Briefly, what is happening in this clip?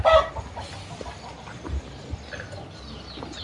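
Chickens clucking.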